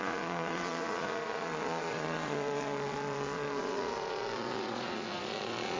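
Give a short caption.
Gas-engine 4WD pulling truck running at high revs under load, pulling a weight-transfer sled.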